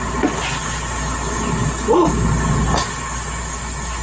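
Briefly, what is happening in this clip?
Steady low hum of a countertop air fryer running, with a few soft clicks and taps of kitchen utensils on the counter and a steel bowl.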